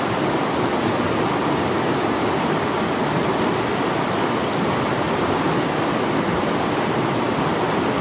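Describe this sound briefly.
Steady rushing water of a waterfall, an even, unbroken wash of noise.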